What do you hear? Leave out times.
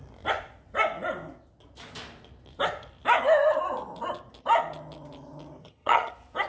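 Dogs barking in many short, sharp barks at irregular intervals.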